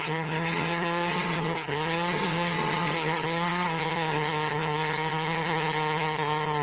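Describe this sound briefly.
Two-stroke chainsaw running under load as it rips lengthwise through a parota log, its engine pitch wavering as the bar bites.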